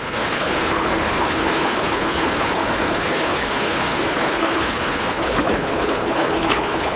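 Shallow rocky creek running steadily over stones, an even rush of water. A brief sharp click near the end.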